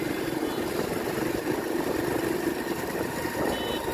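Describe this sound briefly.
Motorcycle engine running steadily under way, with road noise.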